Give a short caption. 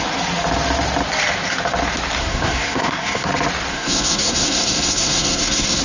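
A sponge scrubbing toothpaste on a smooth white surface to rub off permanent marker.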